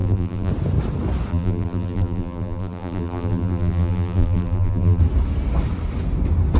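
Kuranda Scenic Railway train running along the track: a steady low rumble with scattered sharp clicks of the wheels over the rails, several near the end.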